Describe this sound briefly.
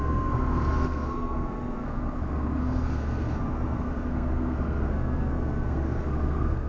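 JCB Fastrac 4220 tractor's six-cylinder diesel engine running steadily while the tractor pushes a front snow plough.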